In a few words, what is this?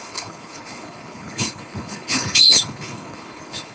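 parakeet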